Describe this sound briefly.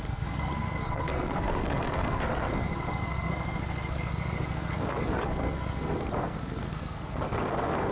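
Motorcycle engines running at low road speed.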